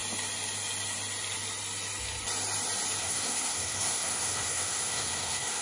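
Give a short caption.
Chicken breasts frying in oil in a non-stick saucepan, a steady hissing sizzle. A steady low hum runs underneath, from the induction cooktop.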